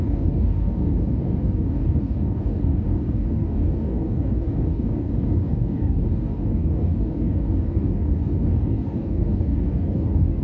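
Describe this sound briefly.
Steady low rumble of an Airbus A320ceo's cabin on final approach: its engines and the rushing airflow past the fuselage, with a faint steady tone above it.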